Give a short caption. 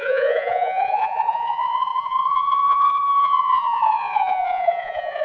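Emergency vehicle siren sounding a slow wail.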